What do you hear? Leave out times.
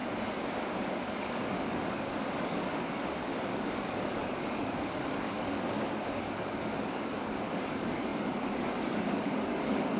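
Inside a subway car as the train runs on from a station into the tunnel.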